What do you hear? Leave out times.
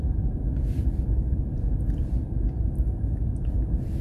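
Steady low rumble in a car's cabin as the car crawls through snow and strong wind, the driver on the brake rather than the accelerator, with a few faint ticks.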